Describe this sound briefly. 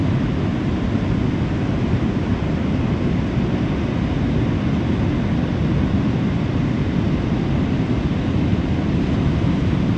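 Ocean surf breaking and washing onto a sandy beach: a steady, even rush of waves, heaviest low down, with no single crash standing out.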